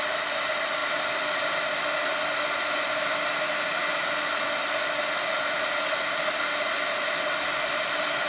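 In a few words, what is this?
heat gun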